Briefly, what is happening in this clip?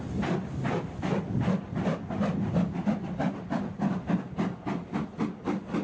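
Two short steam-locomotive whistle blasts.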